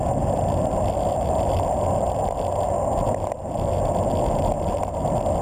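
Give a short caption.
Steady rush of wind and tyre noise from a bicycle descending a paved road at speed, picked up by a handlebar-mounted camera.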